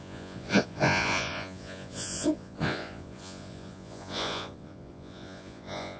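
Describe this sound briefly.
A man breathing hard.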